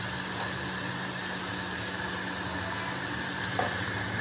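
Tomatoes and tamarind water cooking in an aluminium pot on the stove: a steady sizzling hiss, with a low steady hum underneath and a few faint ticks.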